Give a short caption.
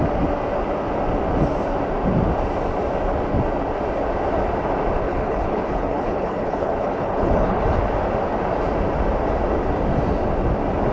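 Wind buffeting the microphone and fat-tyre road rumble as an e-bike coasts downhill at speed, its motor in regenerative braking. A faint, steady high whine runs under the rumble.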